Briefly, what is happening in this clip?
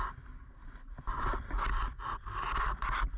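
Leaves and twigs rustling and scraping close to the microphone, with many sharp crackles and a steady low rumble on the microphone.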